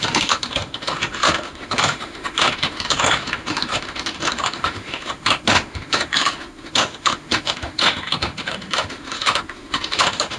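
Typing on a computer keyboard: quick, irregular key clicks that keep up throughout and stop just before the end.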